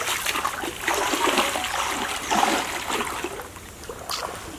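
Water trickling and splashing in irregular small splashes, dying down toward the end.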